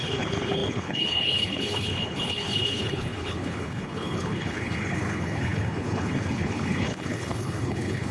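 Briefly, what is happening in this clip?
Road traffic heard while riding through wet city streets: a steady rumble of engines and wind noise.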